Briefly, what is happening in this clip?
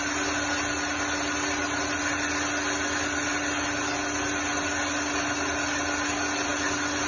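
Vertical bandsaw with a diamond blade cutting ceramic wet under flood coolant: a steady hum with a constant hiss, unchanging throughout.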